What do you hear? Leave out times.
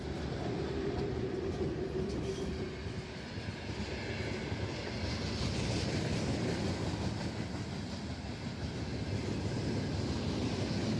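Freight train hauled by a VL10u electric locomotive passing close by: a long, steady rumble and clatter of wagon wheels over the rail joints.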